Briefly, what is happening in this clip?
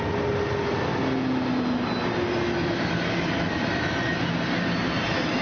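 A BNSF GE ET44C4-led diesel freight consist approaching and passing.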